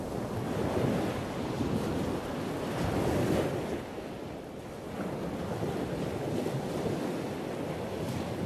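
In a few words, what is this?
surf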